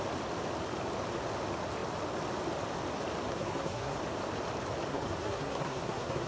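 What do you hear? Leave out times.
Creek water cascading over and between granite boulders into a shallow pool: a steady, unbroken rush of running water.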